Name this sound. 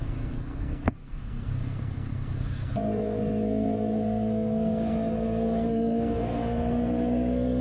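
motorcycle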